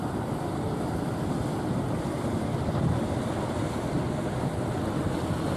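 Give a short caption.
Steady rush of rough surf and churning white water, with wind buffeting the microphone.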